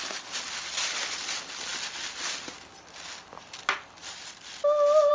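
Hands digging and scooping through loose, gritty potting soil inside a plastic bag, the soil rustling and the bag crinkling. There is a sharp click about four seconds in, and a short held vocal note near the end.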